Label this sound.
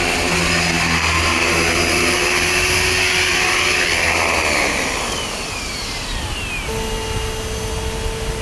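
RC helicopter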